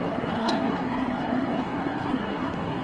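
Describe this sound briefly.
Light metallic clinks of caliper bolts and tools being handled as a car's rear brake caliper is bolted back on.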